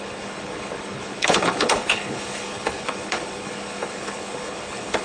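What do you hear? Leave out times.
A Technics RS-B965 cassette deck's transport mechanism clicking and whirring in short bursts as its buttons are worked, with single sharp clicks later on, over a faint steady hum.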